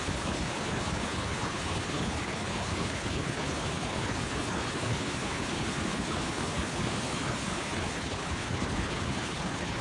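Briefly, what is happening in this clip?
Muddy floodwater rushing past in a fast torrent, a steady, even rush of water with no breaks.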